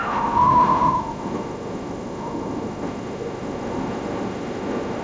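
A steady rushing noise with a faint steady tone in it. It opens with a few quick falling whistle-like glides.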